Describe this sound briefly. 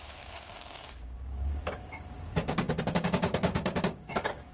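MIG welder crackling in short bursts as tack and stitch welds are laid on a car's sheet-metal body panel.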